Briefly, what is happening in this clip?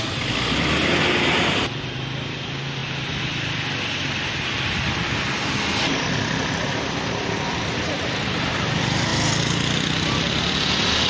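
Busy road traffic noise.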